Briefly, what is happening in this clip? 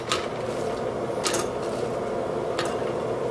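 Scattered light clinks and taps of a plastic canning funnel being set on and shifted between glass canning jars as chopped onion is dropped in by hand, over a steady background hum.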